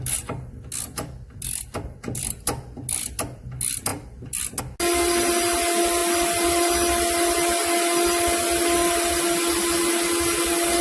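Hand ratchet wrench clicking in short strokes as the nylon locking nuts are run down on the air-spring bottom plate's U-bolt. About halfway through, a steady hiss with a low hum starts suddenly and runs on.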